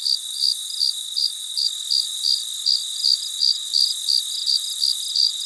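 Crickets chirping in an even, unbroken rhythm, about three high chirps a second, over a steady high-pitched trill and hiss.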